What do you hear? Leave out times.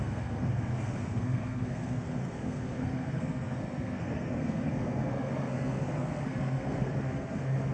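Diesel freight locomotive hauling a long train of cement tank wagons.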